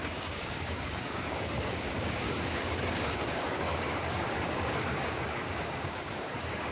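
A multi-storey apartment building collapsing: a loud, continuous rushing rumble of falling debris. It begins abruptly, is loudest about two and a half seconds in, and eases off slowly.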